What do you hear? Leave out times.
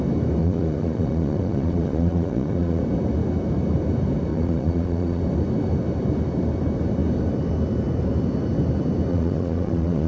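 Steady cabin noise inside an Embraer ERJ-145: the low roar of its rear-mounted Rolls-Royce AE 3007 turbofans, with several thin, steady high whine tones above it.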